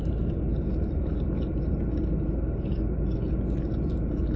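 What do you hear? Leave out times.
Close-up chewing of a mouthful of soft food, with many small wet mouth clicks, over a steady low hum.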